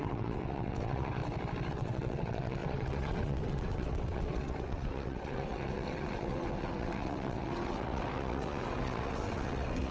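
Military rotorcraft flying low: a loud, steady rumble of turbine engines and rotors with a fast low pulsing beat.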